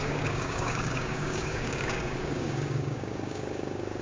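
Coconut water poured from a plastic jug into a plastic cup, splashing and trickling, until the pour tails off about two seconds in. A steady low engine-like hum runs underneath.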